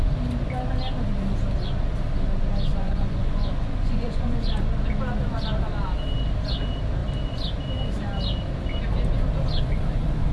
Burjasot, Valencia, España - Metro
Metro en Burjassot. Luhd binaural + Roland